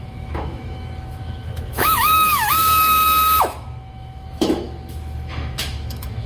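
Pneumatic air ratchet spinning out a rear differential cover bolt: a loud high whine starting about one and a half seconds in and lasting over a second and a half. Its pitch dips twice at first under load, then runs steady until it cuts off. A sharp click comes about a second later.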